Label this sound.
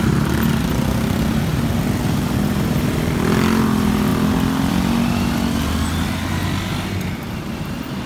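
engine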